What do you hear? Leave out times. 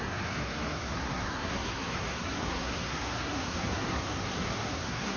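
Low Force, a waterfall on the River Tees.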